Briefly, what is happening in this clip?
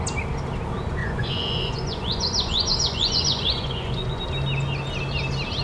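Songbirds singing.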